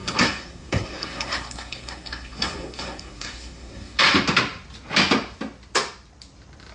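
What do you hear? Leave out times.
Plastic food packs and containers handled and set down on a kitchen counter: scattered clicks, light knocks and crinkly rustling of thin plastic.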